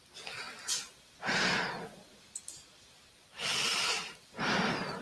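A person's faint breathing into a close microphone, four soft breaths, with a couple of brief faint clicks in between.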